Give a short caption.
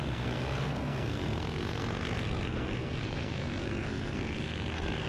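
Trail motorbike engine running under way, its revs rising and falling.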